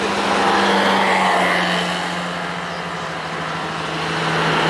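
A UTV's engine running steadily at low revs as it creeps along loading ramps on a pickup truck, with road vehicles swelling past twice, about a second in and again near the end.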